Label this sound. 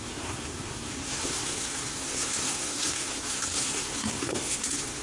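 clicks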